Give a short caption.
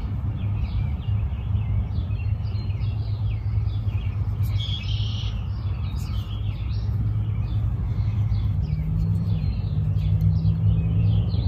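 Birds chirping and calling throughout, with a few stronger calls scattered through, over a steady low hum.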